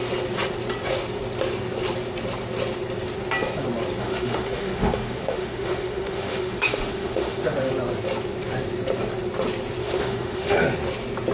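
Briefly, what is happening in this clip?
Chicken pieces sizzling in sauce in a pot while being stirred.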